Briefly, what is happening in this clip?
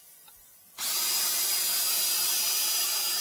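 Flex-shaft drain cleaning machine spinning its cable inside a 40 mm sink drain pipe to clear a clog.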